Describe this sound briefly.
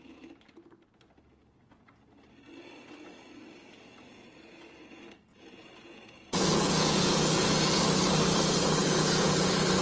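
Shoe finishing machine running, its sanding wheel grinding the edge of a boot sole.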